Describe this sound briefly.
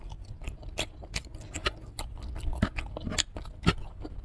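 Close-miked chewing and crunching of a mouthful of rice and side dishes, with many sharp, irregular mouth clicks.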